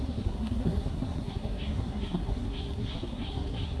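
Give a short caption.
A small engine running steadily with a low, rapid pulsing.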